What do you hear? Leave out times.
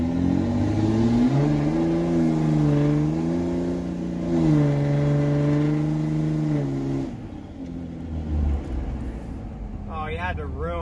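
Ram 2500's 5.9 Cummins turbo diesel heard from inside the cab while driving, pulling through the gears, its pitch holding, rising and stepping between shifts.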